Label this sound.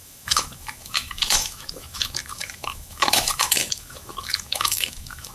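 chewing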